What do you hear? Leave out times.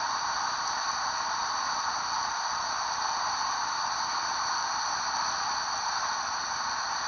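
Steady rushing of a woodland stream, with a thin steady high whine over it.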